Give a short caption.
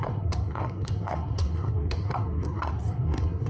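Slate pencil being bitten and chewed.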